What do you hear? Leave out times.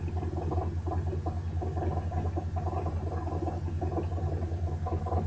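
A steady low hum, with faint irregular light taps and crackles as a chapati is turned by hand and cooks on a hot iron tawa.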